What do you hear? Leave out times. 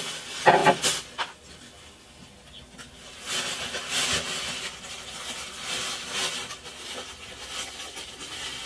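Handling noises: rustling and rubbing.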